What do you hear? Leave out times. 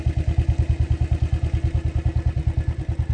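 Royal Enfield Thunderbird's single-cylinder engine idling with a steady low thump.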